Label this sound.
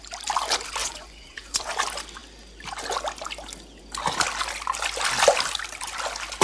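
splashing water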